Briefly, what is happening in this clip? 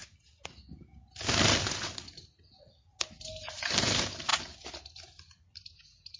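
A parakeet bathing in a steel water bowl, dipping and fluttering its wet wings so that water splashes and feathers flap.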